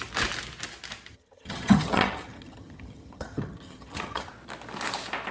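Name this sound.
plastic bag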